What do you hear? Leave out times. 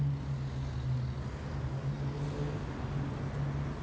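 Road traffic noise with wind blowing on the microphone.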